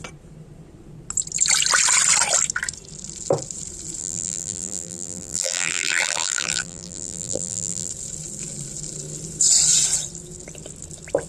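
Milk being poured into a speckled enamel pot in three separate pours, each a second or so long. There is a sharp knock between the first two pours and another near the end.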